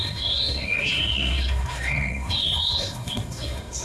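Small birds chirping: several short, high calls, some sliding in pitch, over a low steady rumble.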